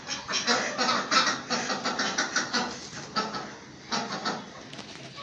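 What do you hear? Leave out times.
Chickens clucking in a small flock.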